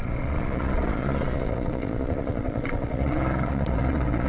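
Yamaha R15's single-cylinder engine running steadily while riding at road speed, growing a little louder in the second half. There is one faint click about three seconds in.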